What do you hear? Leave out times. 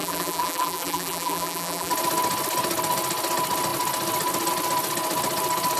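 Computerized home embroidery machine stitching a design: a steady, rapid needle rattle with a steady whine over it.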